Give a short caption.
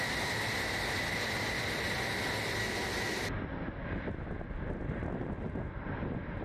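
F-35A's F135 turbofan running on the ramp.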